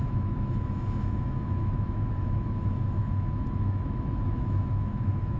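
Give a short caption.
Cabin noise inside an Airbus A350-900 during descent.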